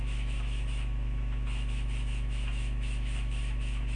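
Loud, steady electrical mains hum with its overtones, picked up by the recording. Above it are faint, rapid, evenly spaced hissy pulses.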